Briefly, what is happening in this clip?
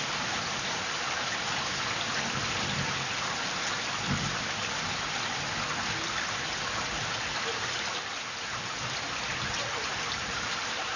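Heavy rain mixed with hail falling steadily on grass, with low rolls of thunder.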